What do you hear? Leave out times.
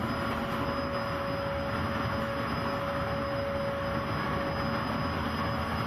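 Dyson vacuum cleaner running steadily: an even motor-and-airflow noise with a constant whine.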